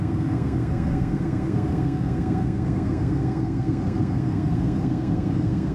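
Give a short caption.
Steady cabin noise of a Boeing 747-400 climbing out: its four jet engines and the airflow over the fuselage make a deep, even rumble, with a thin steady tone above it.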